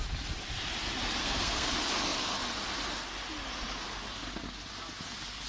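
Snowboard sliding over packed snow, a rushing hiss that swells about one and a half seconds in and then eases, with wind buffeting the microphone underneath.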